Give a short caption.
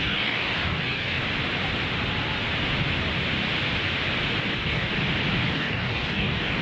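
Strong wind buffeting a phone's microphone over the steady rush of surf breaking on a sandy beach, a loud, even hiss with a fluttering low rumble.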